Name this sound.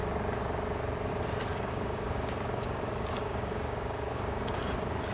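crackers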